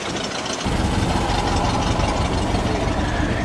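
Engine running with a steady low rumble that comes in abruptly about half a second in.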